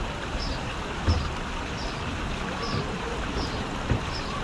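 Wind rumbling and buffeting on the microphone, with a faint high chirp repeating about every three-quarters of a second.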